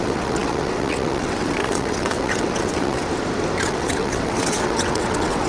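Baby raccoons chewing and crunching food: many quick, irregular crunching clicks over a steady background hiss.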